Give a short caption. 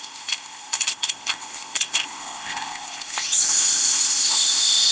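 Milling machine spindle running with a fly cutter taking a facing cut across a bronze casting: a steady high whine with the scrape of the cut, after a few light clicks of handling.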